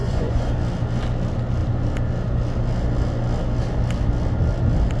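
Rooftop air-conditioning units running with a steady low hum, with a few faint light clicks over it.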